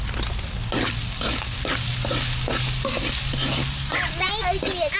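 Cucumbers and pork stir-frying in a pan: a steady sizzle with a spatula scraping and clacking against the pan again and again.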